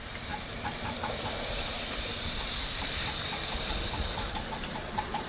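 Ridable live-steam miniature locomotive hissing loudly as steam blows out low at the front, by the cylinders, while it moves off. A faint regular chuff builds under the hiss and turns into a quicker, clearer beat near the end.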